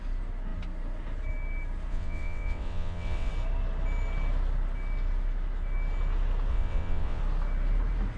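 Volvo truck's reversing alarm beeping at an even pace, a little more than once a second, starting about a second in, over the steady low rumble of the truck's diesel engine.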